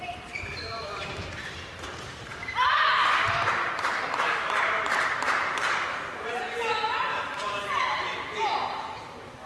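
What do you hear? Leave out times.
Indistinct voices echoing in a large sports hall, with scattered sharp knocks of badminton rackets striking shuttlecocks.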